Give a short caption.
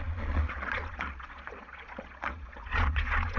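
Water rushing and splashing around the nose of a stand-up paddleboard and its paddle as it rides small waves, with a steady low wind rumble on the board-mounted camera's microphone.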